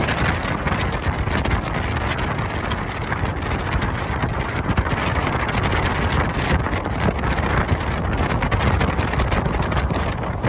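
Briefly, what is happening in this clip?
Steady wind noise on the microphone over the road and engine noise of a moving car.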